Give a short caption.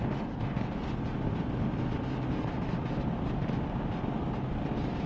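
Honda Monkey 125's single-cylinder four-stroke engine running steadily while the bike is ridden.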